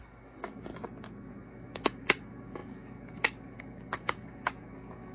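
Irregular sharp clicks, a dozen or so, over a steady low hum, with a louder cluster of knocks near the end.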